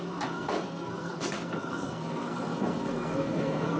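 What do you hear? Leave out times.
A 1984 Litton Autolathe glass lathe running with a steady hum and hiss, with several sharp clicks and clinks as the tube is handled at the chuck.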